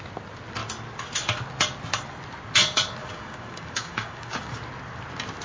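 Metal legs and wire brace of a Weber Master-Touch kettle grill clinking and clacking together as the legs are worked into the bowl's leg sockets: a run of sharp metallic clicks, loudest about three seconds in and thinning out towards the end.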